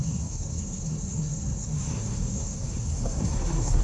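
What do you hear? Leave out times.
Steady high-pitched trilling of insects in the field, with a low rumble underneath and a few faint rustles and snaps.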